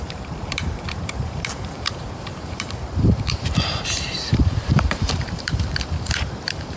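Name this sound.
lighter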